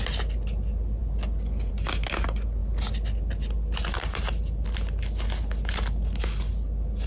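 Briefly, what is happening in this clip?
Paper craft pieces and a plastic pocket being handled: soft paper rustling and crinkling, with scattered sharp taps and clicks, over a steady low hum.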